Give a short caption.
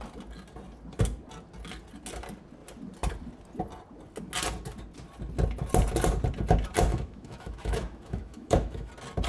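Handsaw cutting through black plastic egg crate on the back stroke: a run of uneven rasping saw strokes with sharp clicks as the teeth catch on the plastic grid bars. The blade keeps getting jammed in the grid.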